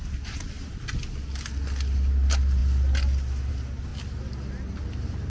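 Footsteps on stone paving, roughly two a second, over a low rumble that swells about two seconds in and eases off again.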